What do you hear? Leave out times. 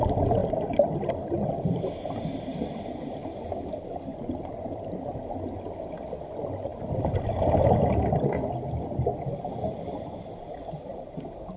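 Scuba diver breathing through a regulator underwater.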